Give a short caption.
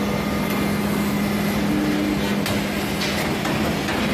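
CP Bourg BB 3002 PUR-c perfect binder running: a steady mechanical drone with a low hum, overlaid by irregular clicks and knocks.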